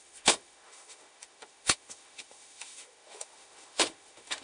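A run of sharp, separate knocks and clatters, five loud ones with lighter clicks between, as gear is handled and passed across on a boat.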